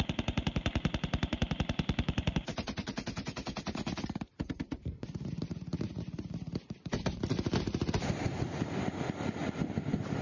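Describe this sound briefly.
Automatic weapons firing in long, rapid bursts of sustained fire, with a few short breaks.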